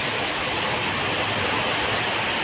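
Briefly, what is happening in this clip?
Very heavy rain pouring onto a road, a steady rushing hiss throughout.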